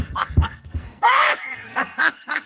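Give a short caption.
A person laughing in repeated short bursts, several of them loud whoops.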